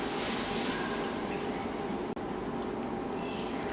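Grooming scissors snipping hair at the edge of a West Highland terrier's ear: a scatter of faint, quick snips over a steady background hiss.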